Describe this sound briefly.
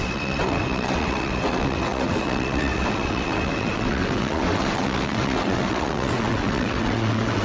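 R160 subway train pulling out of the station and running past, with a steady low motor hum and repeated clicks of the wheels over the rail joints.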